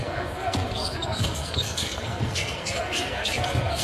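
Basketball being dribbled on a hardwood court, a series of low thumps, under the steady murmur of an arena crowd.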